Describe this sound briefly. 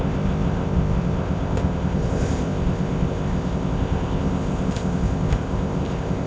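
Steady low road and tyre noise inside the cabin of an electric Tesla Model 3, driving at about 65 km/h on a snow-covered road, with a few faint ticks.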